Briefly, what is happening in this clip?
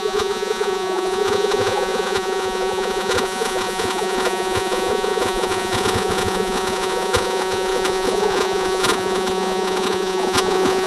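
Mini quadcopter's motors and propellers whining in flight, a buzz of a few close pitches that swoops up and down with the throttle.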